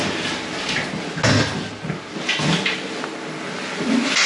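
Glass shower screen panel and its metal frame knocking as it is worked loose and lifted out: one sharp clunk about one and a half seconds in, a few light clicks, and another knock near the end.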